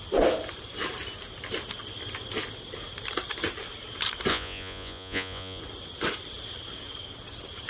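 Insects calling in a steady, high, even drone. A single thump comes just under half a second in, and a few light clicks follow around the middle as a bolt and nut are handled.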